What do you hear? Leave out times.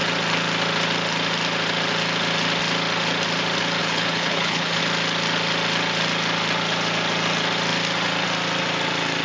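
Briggs & Stratton 250cc single-cylinder four-stroke engine of a Craftsman Snow Shredder snowblower running steadily after an engine and carburetor rebuild.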